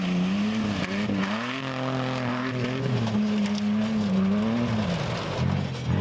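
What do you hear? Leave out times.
1993 Ford Ranger's V6 engine revving hard and dropping back again and again as the two-wheel-drive pickup is thrown around on dirt, with the rear tires spinning and sliding.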